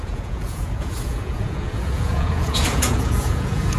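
Silk dress fabric rustling as it is gathered and lifted off the counter, with a few sharper swishes about three seconds in, over a steady low rumble.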